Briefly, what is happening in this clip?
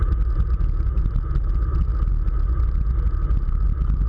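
Wind buffeting the microphone of a camera on a road racing bicycle riding at speed: a loud, steady rumble with a thin, constant hum over it.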